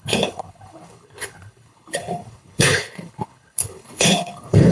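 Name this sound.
handling noise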